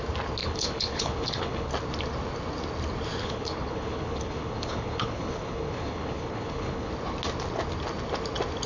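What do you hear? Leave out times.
Close-up eating of boiled ark clams: scattered sharp clicks of the shells being handled and pried apart, a few in quick clusters, with quiet chewing between them.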